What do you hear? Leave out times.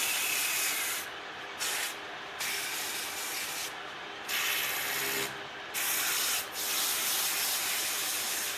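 Wood lathe running, with a tool working against the spinning wood: a loud rasping hiss over a steady motor hum. The hiss breaks off many times for a moment and comes back, while the hum goes on.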